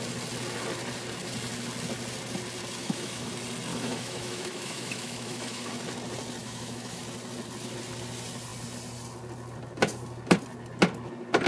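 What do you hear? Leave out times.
CatGenie self-washing litter box running its cleaning cycle: a steady motor hum under a hiss of the washable granules moving against the scoop.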